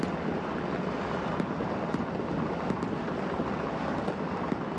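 Citywide New Year's fireworks and firecrackers heard from far off: a dense, continuous crackle of many explosions at once, with sharper single bangs standing out about once or twice a second.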